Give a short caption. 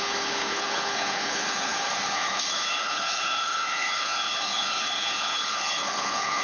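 HOMAG CNC woodworking machining center running: a steady machine whine from its router spindle over the rush of its dust extraction.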